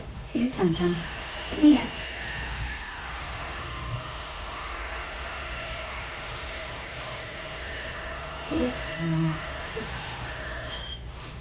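Electric pet grooming clippers switched on about half a second in, rising quickly to a steady motor buzz while cutting a toy poodle puppy's coat, then switched off just before the end.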